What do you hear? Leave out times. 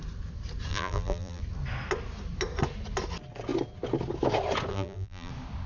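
Clicks, knocks and rattles of car parts being handled in an engine bay: a rubber air intake hose and its plastic clips being pulled free and a wire loom being unclipped. Several sharp knocks stand out among the lighter clicks, over a steady low hum.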